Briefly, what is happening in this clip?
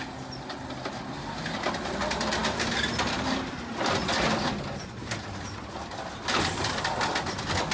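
Natural-gas automated side-loader garbage truck at work: the engine rises and falls in pitch as the hydraulic arm dumps a cart into the hopper and reaches for the next, with several sharp bangs and clatters. The truck's air brakes hiss as it pulls up between carts.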